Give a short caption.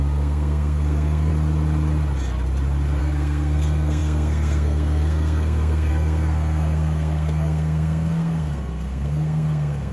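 Jeep Wrangler Rubicon's engine running steadily at low revs as it crawls over a rock ledge.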